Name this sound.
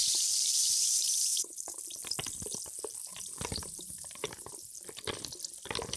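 sparkling water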